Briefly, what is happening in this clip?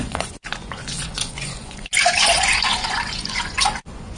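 Kitchen food-prep sounds.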